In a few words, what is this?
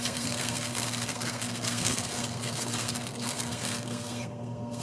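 rustling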